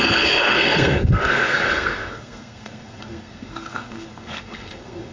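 A loud, noisy breath of about two seconds, like a nasal exhale close to the microphone, with a thump about a second in. After it come faint clicks of the plastic car key fob being handled, and a small click at the end.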